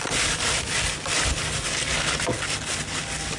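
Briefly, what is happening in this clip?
Wet, gritty charcoal sand ball squeezed and crumbled by hand in a tub of water.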